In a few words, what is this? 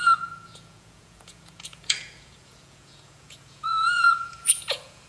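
monkey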